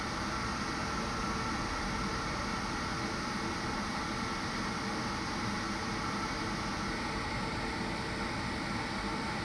Stadtkern, Essen, Deutschland - essen, dellbrügge, ventialtion
An einem Gebäude auf dem Bürgersteig. Der Klang einer Ventilation die aus einem Rohr in der Gebäude Wand kommt. Im Hintergrund Fussgänger und einzelne Fahrzeuge.
At a building on the pavement. The sound of a ventialation coming out of the building wall. In the background passing by passengers and cars.
Projekt - Stadtklang//: Hörorte - topographic field recordings and social ambiences